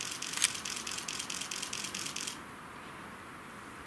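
A large sheet of paper rustling and crackling faintly as its curled end is pressed flat. The crackle stops about two and a half seconds in, and there is one sharp tick shortly after the start.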